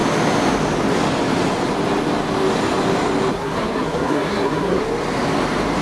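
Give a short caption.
London Midland Class 172 Turbostar diesel multiple unit running past along the platform, its engine and wheel noise steady and loud under the covered station roof.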